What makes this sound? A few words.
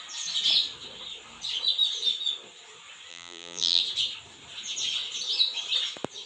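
sparrow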